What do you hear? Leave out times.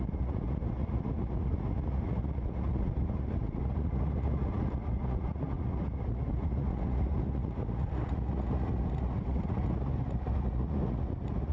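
Motorcycle cruising at steady road speed: the engine runs evenly under a heavy rush of wind over the microphone.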